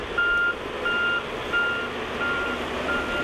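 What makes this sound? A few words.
bulldozer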